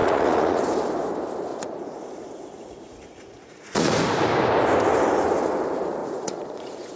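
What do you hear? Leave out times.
Gorilla Bomb firecrackers going off.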